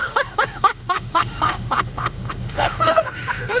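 A person laughing hard in quick, high-pitched bursts, about five a second.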